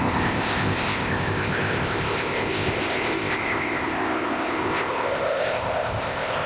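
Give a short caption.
Boeing 737-800 jet engines, CFM56 turbofans, on landing approach: a low rumble with a whine that grows louder as the airliner comes in and passes, the whine sliding down in pitch as it goes by.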